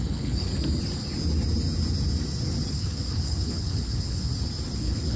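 Insects trilling steadily in thin, high tones, a second higher trill joining about half a second in, over a low rumble as a thunderstorm approaches.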